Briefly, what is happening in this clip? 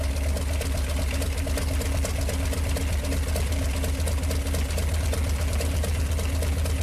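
An aerobatic monoplane's radial piston engine running steadily at idle just after starting, its propeller turning, with a strong low hum throughout.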